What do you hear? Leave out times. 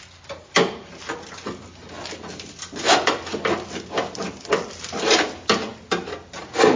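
Angle grinder running against the rusty steel body of a Porsche 914, throwing sparks.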